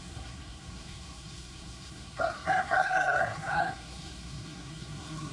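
A rooster crows once, a broken multi-note crow of about a second and a half starting near the middle. Under it, the steady sizzle of battered squid deep-frying in a wok of hot oil.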